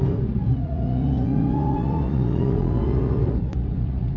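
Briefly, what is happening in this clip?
Dodge Charger Hellcat's supercharged 6.2-litre HEMI V8 accelerating, heard inside the cabin.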